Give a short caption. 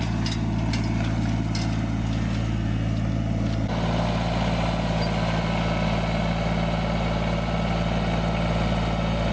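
Kubota compact loader tractor's diesel engine running steadily under throttle.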